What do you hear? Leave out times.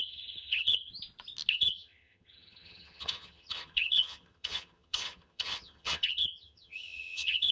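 Prenjak merah calling excitedly in a fighting mood: rapid sharp chirps and dry clicking notes repeated in quick bursts, with short pauses between them.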